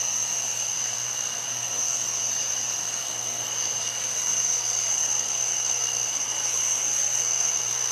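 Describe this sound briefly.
A chorus of night insects keeps up a steady high continuous trilling, with a constant low hum underneath.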